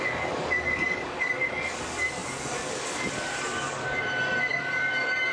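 Metra bilevel commuter coaches rolling slowly along a station platform, their steel wheels squealing in thin, high, wavering tones over a low rumble. A burst of hiss runs from about one and a half seconds in to about four seconds in.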